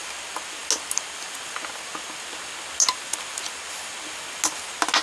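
Diagonal wire cutters snipping the thin wires of a laptop battery pack of 18650 lithium-ion cells: four sharp snips one to two seconds apart, the loudest near the end.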